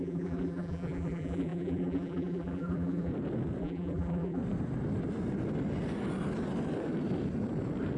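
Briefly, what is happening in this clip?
The two CFM LEAP-1B turbofans of a Boeing 737 MAX 9 at takeoff thrust: a steady broad jet roar through the takeoff roll.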